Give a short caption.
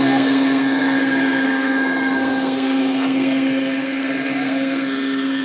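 Radio-controlled MD 500 scale model helicopter flying: a steady high whine of its motor and rotors.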